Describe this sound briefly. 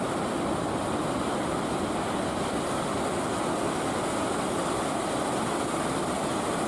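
Heavy surf: large waves breaking in a steady, continuous wash of water noise with no separate crashes standing out.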